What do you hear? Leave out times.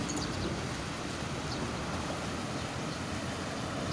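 An SUV's engine running steadily as it drives slowly through deep, muddy floodwater, its tyres pushing and sloshing the water.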